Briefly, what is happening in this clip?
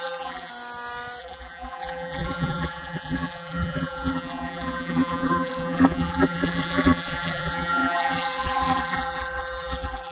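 Propeller and motor of a small foam RC model plane in flight: a steady whine that rises and falls in pitch as the throttle changes.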